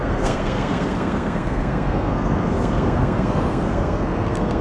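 Steady outdoor rushing noise with no distinct events, an even roar strongest in the low end.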